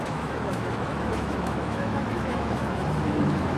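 City traffic noise: a steady low hum of vehicle engines on the street, with voices of people nearby.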